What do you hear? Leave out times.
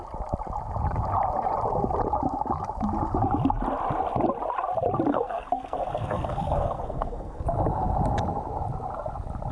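Underwater sound through a camera housing.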